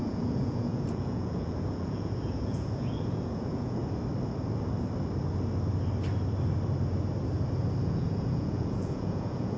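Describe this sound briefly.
A steady, high-pitched chorus of crickets over a background hiss, with a few faint short chirps.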